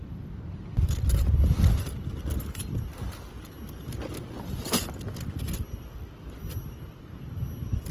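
Metal tent pegs clinking and jangling as a hand rummages through a nylon gear bag, with rustling handling noise about half a second in and a sharp metallic clink about four and a half seconds in.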